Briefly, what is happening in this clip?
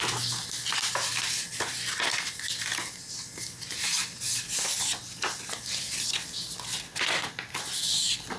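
Sheet of black paper being handled and folded by hand: irregular crackles, rustles and sharp crisp snaps as it is creased.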